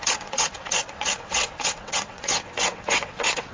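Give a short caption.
Hand socket ratchet clicking as it turns the hose-clamp screw on the intake's rubber coupler at the throttle body.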